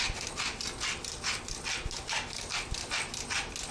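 Hand-twisted grinder cracking Himalayan salt crystals, a quick even run of grinding crunches, about five a second.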